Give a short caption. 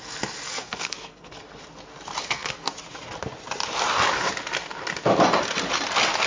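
A cardboard cereal box being opened by hand.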